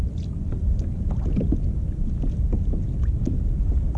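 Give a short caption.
Wind buffeting the microphone in a steady low rumble, with small waves slapping and knocking irregularly against a fishing kayak's hull as it rocks at anchor in a choppy swell.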